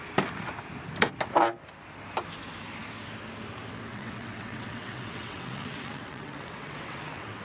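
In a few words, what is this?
car door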